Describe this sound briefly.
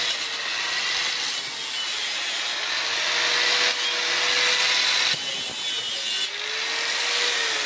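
Handheld power tool with a spinning abrasive disc grinding across a sheet-metal plate to clean its surface.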